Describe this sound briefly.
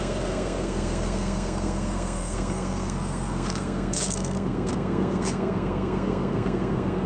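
Backhoe loader's diesel engine running steadily near idle, with a few short knocks along the way.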